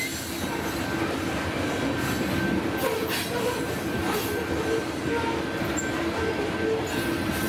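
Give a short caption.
Freight train of covered hopper cars rolling steadily past over a grade crossing. The wheels give a continuous rumble with irregular sharp clacks, and a thin, steady high-pitched whine runs over the top.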